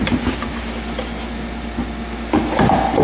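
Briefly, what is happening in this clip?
Light clicks and taps of the fuse box's plastic housing and parts being handled: a few scattered clicks.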